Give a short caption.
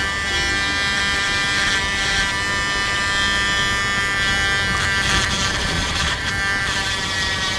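Small handheld rotary tool running at high speed with a grinding bit, trimming a plastic SIM card frame: a steady high buzz whose pitch sags briefly a few times as the bit bears on the plastic.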